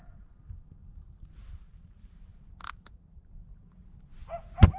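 A pack of coyotes calling: a faint call fades at the start, and one long howl rises near the end. A few sharp clicks sit on top, the loudest just before the howl peaks.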